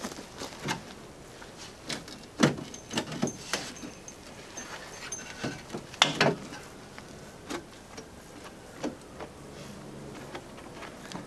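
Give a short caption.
Scattered metallic clinks and knocks of hand tools being handled and fitted to the bolts on a Land Rover's bulkhead outrigger, with a few sharper strikes among them.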